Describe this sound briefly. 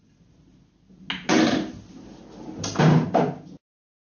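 Pool balls being struck and knocking together, hitting the cushions and dropping into the pockets of a pool table.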